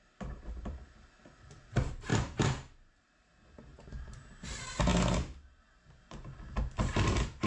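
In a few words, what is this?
impact driver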